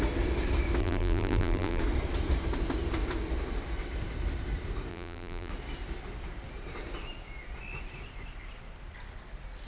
Voetgangersbrug Trekvlietplein Bontekoekade, Trekvlietplein, Den Haag, Netherlands - Trekvlietplein canal footbridge, Den Haag
Trekvlietplein canal footbridge, Den Haag